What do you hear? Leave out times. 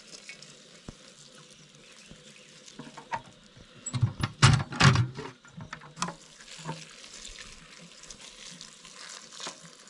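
Water poured from a kettle spout into a steel pot of stinging nettle leaves, a steady splashing stream.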